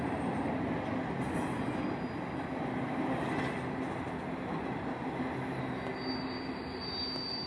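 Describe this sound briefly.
CSX double-stack intermodal freight train passing close by.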